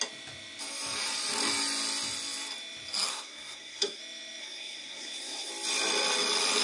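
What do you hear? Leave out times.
Wood lathe running while a skew chisel cuts a turning wooden spindle.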